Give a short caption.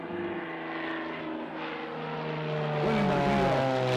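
Aerobatic propeller plane's engine growing louder as the plane comes over.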